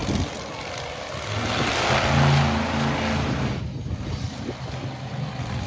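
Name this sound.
monster truck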